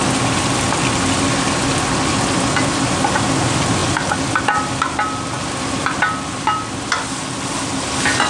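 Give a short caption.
Shredded vegetables and pork strips sizzling in a hot wok as they are tipped in and stir-fried with a wooden spatula.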